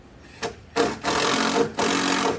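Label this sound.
motor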